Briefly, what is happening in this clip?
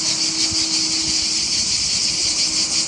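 Male cicadas singing in the treetops: a loud, dense, high buzzing chorus that pulses rapidly and holds steady.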